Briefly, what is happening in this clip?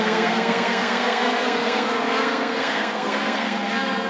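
A field of four-cylinder dirt-track stock cars racing, several engines revving and backing off together through the turns.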